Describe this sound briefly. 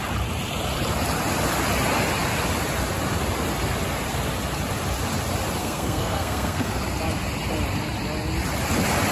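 Small waves washing up on a pebble shore.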